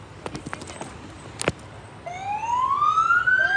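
Fire engine siren starting just past halfway, its wail rising in pitch, with a second siren tone rising in behind it near the end. Before it, a few sharp clicks, the loudest a little under one and a half seconds in.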